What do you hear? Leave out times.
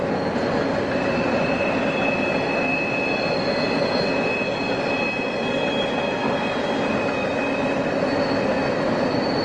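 Coal train's open-top coal cars rolling past on a curve: a steady, dense rumble of wheels on rail.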